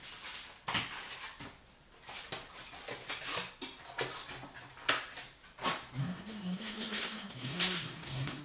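Trading-card pack wrapper crinkling and cards being handled and flicked through, with short sharp rustles and clicks. About five and a half seconds in, a low voice hums a few wavering notes for about three seconds.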